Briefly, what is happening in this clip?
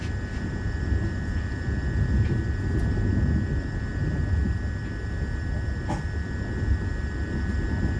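Cabin noise of a Škoda Vagonka EJ575 electric multiple unit running at speed: a steady low rumble of the wheels on the rails, with a steady high tone held over it.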